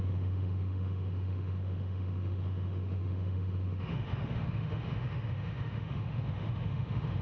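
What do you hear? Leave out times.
Single-engine light aircraft's piston engine and propeller droning steadily, heard from inside the cockpit.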